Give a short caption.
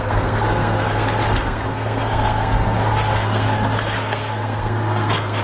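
Oliver 1850 tractor's turbocharged Perkins six-cylinder diesel running steadily under load, pulling a chisel plow through corn stalks.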